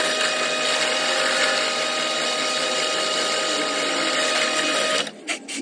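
Benchtop drill press running and boring holes in a metal knife blank: a steady motor whine over cutting noise that stops abruptly about five seconds in, followed by a few clicks.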